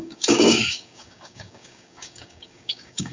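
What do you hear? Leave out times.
Knife cutting through a raw slab of pork ribs on a wooden cutting board: short rasping cuts and handling of the wet meat.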